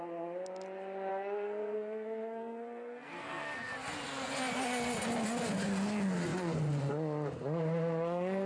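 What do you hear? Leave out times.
Rally car engine at speed on a stage. The engine note falls away.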